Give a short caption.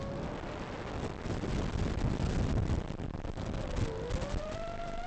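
FPV quadcopter's brushless motors whining over heavy hiss, the pitch wandering up and down with throttle.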